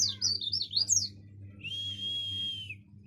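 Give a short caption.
Caged pleci dakun (white-eye) singing in the chattering 'ngomel' style.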